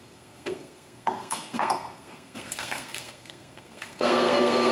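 Light metallic clicks and pings as the copper slug is handled in the lathe's collet chuck. About four seconds in, the lathe starts running with a steady, even hum.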